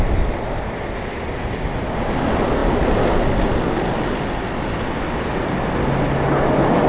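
Airbus A350-900 on final approach, its Rolls-Royce Trent XWB turbofans making a rushing jet noise that grows steadily louder as the airliner nears, with a low steady hum joining in past the middle. Wind rumbles on the microphone at the start.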